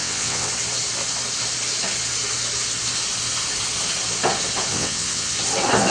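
Beef brisket searing in a stainless steel sauté pan, the fat sizzling with a steady, even hiss. A few faint clicks sound about four and a half seconds in and near the end.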